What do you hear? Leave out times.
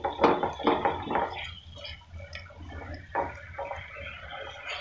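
Honey sauce in a non-stick pan heating up and starting to bubble, with irregular wet pops and clicks as a wooden spatula stirs through it.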